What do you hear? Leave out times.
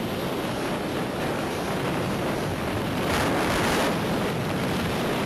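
Loud, steady wind buffeting the microphone aboard a sailing yacht under way.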